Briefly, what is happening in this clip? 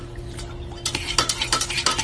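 Dog working the plastic step pedal of a paw-operated water fountain with its front paw, making repeated irregular clicks and clatters with splashing water. A steady hum runs underneath.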